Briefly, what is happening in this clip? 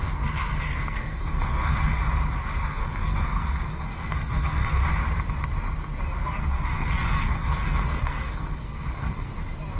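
Wind rumbling on the microphone outdoors, rising and falling, with faint distant voices now and then.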